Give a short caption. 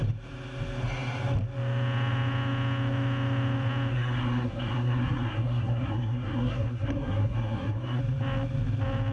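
Heavy diesel engine of a 400-plus-horsepower tracked stump destroyer running steadily under load, while its rotary cutting head grinds through a stump with dense clattering and cracking of wood.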